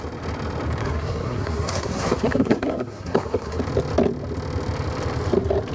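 Cast net shaken out over a cooler of ice, wet shrimp and water dripping and clicking onto the ice in scattered little taps, over the steady low hum of the boat's idling outboard motor.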